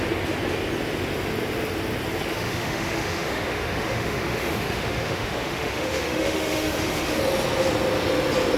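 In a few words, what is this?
engine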